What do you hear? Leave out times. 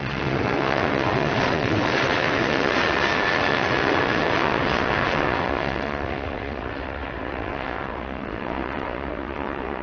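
Boeing 737-800's twin CFM56 turbofan engines at takeoff thrust.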